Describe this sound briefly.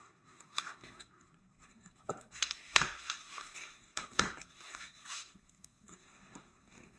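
Brown packing tape being torn and blue foam padding tubes pulled off a bike frame by hand: irregular ripping and crinkling throughout.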